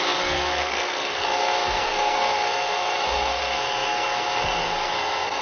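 Capsule espresso machine's pump buzzing steadily while it brews espresso.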